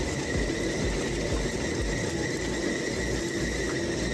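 M35A2 6x6 army truck driving slowly, heard beside its rear wheels: a steady low rumble of engine and tyres, with a constant high-pitched squeal over it.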